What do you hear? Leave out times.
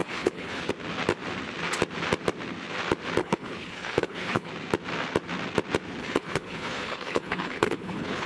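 A fireworks display going off in rapid succession.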